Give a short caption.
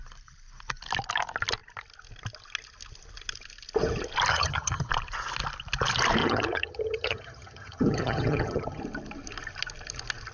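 Sea water sloshing, trickling and splashing around a small fishing boat, with a couple of heavier low thumps.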